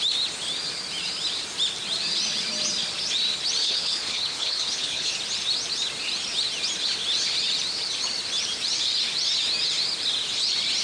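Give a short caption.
Many small birds chirping together in the forest: a dense, overlapping chatter of short high calls that never lets up, over a faint background hiss.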